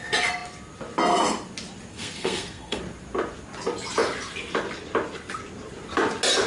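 Stainless steel plates, bowls and a steel serving pot clinking and scraping as food is served and eaten by hand: irregular clinks, the loudest near the end.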